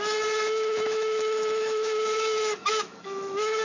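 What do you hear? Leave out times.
Steam locomotive whistle, most likely #90, a 2-10-0, blowing very loud at a steady pitch: a long blast, a longer one, a brief one and a final long blast, the long-long-short-long grade-crossing signal.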